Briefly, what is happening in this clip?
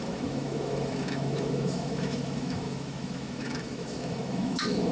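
A wrench clicks and clinks on the engine's mounting bolts as they are worked loose. A few sharp metallic clicks are scattered through, with a steady low hum underneath.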